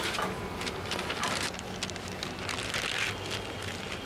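Newspaper rustling and crinkling as it is handled and folded, in irregular bursts.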